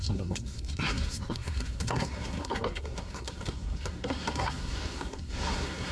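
Wet nylon gill net being hauled hand over hand into a small boat: irregular clicks and knocks of the net, its floats and the fishermen's hands against the hull. Water splashes and pours off the net near the end.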